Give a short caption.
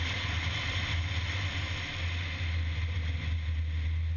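Mini's engine running under load through a run of bends, mixed with heavy wind rush on a hood-mounted camera.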